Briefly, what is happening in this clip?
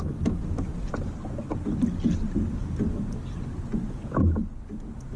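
Wind on the microphone and water lapping against a fishing kayak's hull, under a steady low rumble. Scattered knocks and clicks come as the angler shifts his feet on the deck and handles his rod.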